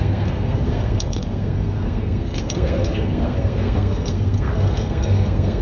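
Small metal jingling and clicks as a shoulder bag is picked up and its strap fittings are handled, a few short clinks in the first half. Under it runs the steady low hum of an airport terminal, with background voices.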